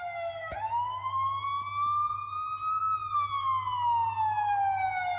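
Police siren wailing. Its pitch dips briefly, then slides up for about two seconds and back down, over a low steady hum. It cuts off suddenly near the end.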